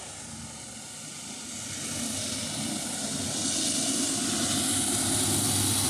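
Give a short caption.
Norfolk Southern freight train's diesel locomotives approaching, their low, steady engine drone growing from faint to loud.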